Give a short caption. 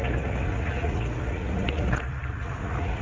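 Kenmore 587.14132102 dishwasher in its wash phase, heard from inside the tub. The circulation pump runs steadily under a rush of water sprayed from the bottom wash arm onto the dishes and racks.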